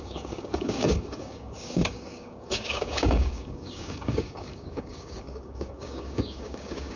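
Handling noises from unpacking a cardboard box: a few sharp knocks and thumps, the loudest about three seconds in, with light rustling of the plastic-wrapped parts inside.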